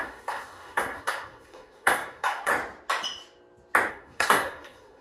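Table-tennis ball clicking off paddles and the table in a rally: a quick run of sharp taps, a pause about three seconds in, then a few more hits near the end.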